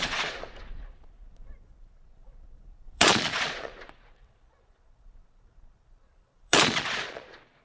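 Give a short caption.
Soviet SKS semi-automatic rifle firing 7.62x39 rounds.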